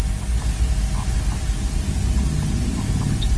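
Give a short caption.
A low, fluttering rumble with a faint steady hum above it.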